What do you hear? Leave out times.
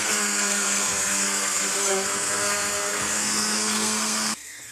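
Corded electric sander running steadily while sanding pencil marks and rough edges off a pine beam.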